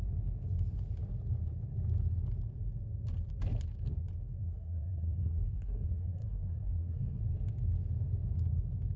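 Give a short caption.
Steady low rumble of a car driving along a narrow paved road, heard from inside the cabin: engine and tyre noise.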